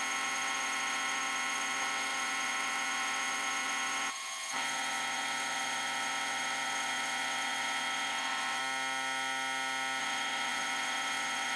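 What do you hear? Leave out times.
Sandblasting cabinet running: a steady, even machine hum that holds its pitch throughout.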